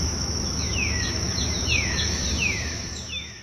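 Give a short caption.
A bird calls a run of short, downward-slurred chirps over a steady high-pitched whine and a low background rumble.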